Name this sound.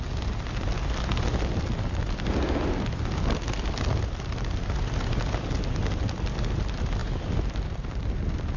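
wind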